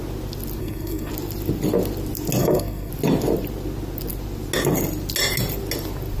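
Metal fork and knife clinking and scraping against a plate while cutting a portion of pie: several separate sharp clinks from about two seconds in.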